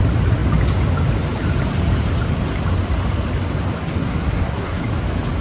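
Steady rain falling through pine trees, an even hiss of drops.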